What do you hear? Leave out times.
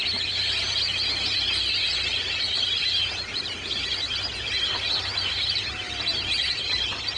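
A large flock of lesser whistling ducks calling: a dense, continuous chorus of high, shrill twittering whistles.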